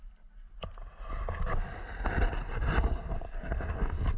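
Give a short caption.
Skis running over snow.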